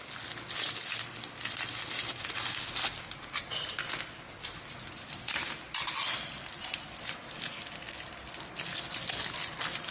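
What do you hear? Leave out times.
Black plastic mailer bag wrapped in tape crinkling and rustling as it is handled and cut open with a snap-off utility knife, with scattered sharp clicks and taps.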